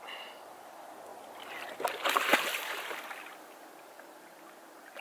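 Water splashing in a landing net holding a musky at the boat's side, a burst about two seconds in that lasts about a second and fades, over a soft steady lapping of water.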